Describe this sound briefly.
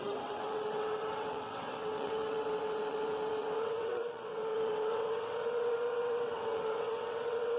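Hoover Agility Cyclonic bagless upright vacuum cleaner running, its motor giving a steady whine whose pitch wavers and dips slightly now and then.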